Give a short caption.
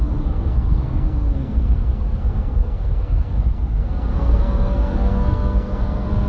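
Ferrari 458 Spider's naturally aspirated V8 under way with the roof down: the engine note climbs and drops back several times as it shifts up, over a steady low rumble of road and wind noise.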